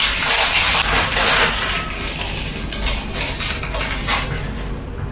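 Thin plastic wrapper of a processed cheese slice crinkling and crackling as it is opened and peeled off the slice, dying down about four and a half seconds in.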